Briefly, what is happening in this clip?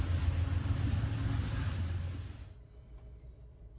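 A steady low hum with a faint constant tone.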